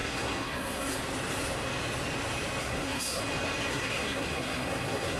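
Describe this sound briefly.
Loaded intermodal container cars of a freight train rolling past, a steady rumble of steel wheels on rail. Faint high-pitched wheel squeal comes and goes, with a few short sharp high-pitched bursts.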